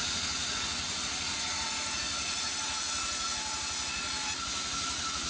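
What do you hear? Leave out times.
Sawmill bandsaw running steadily, its blade cutting planks of soft albasia wood over a constant machine drone.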